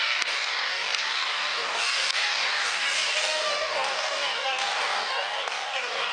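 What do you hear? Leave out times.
Ice hockey shooting practice: sharp knocks of a stick on a puck and of pucks striking the goalie's pads and the boards, scattered over a steady loud hiss.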